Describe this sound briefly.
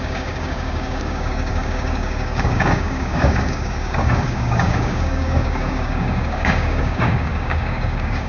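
Garbage truck's diesel engine running.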